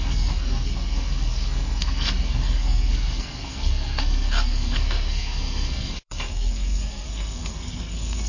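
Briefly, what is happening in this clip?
Steady high-pitched insect trilling, like a chorus of crickets, with scattered light clicks and knocks and a low rumble.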